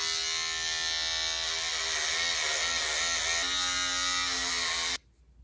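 Electric hair clippers with a guard attachment buzzing steadily while cutting hair, the pitch wavering slightly; the buzz cuts off suddenly about five seconds in.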